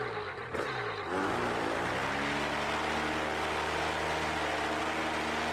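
A Polini Thor 202 paramotor engine and propeller running. It turns over unevenly at idle, then revs up about a second in, holds a steady higher speed and starts to drop back at the end. This is the new engine's first start after its coolant fill.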